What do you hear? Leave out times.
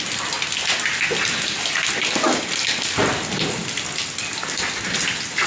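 Water dripping and splashing on a wet concrete cowshed floor, with many small irregular drips and knocks over a steady wet hiss.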